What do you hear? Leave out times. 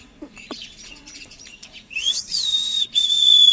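Green ring-necked parakeet calling in short high chirps.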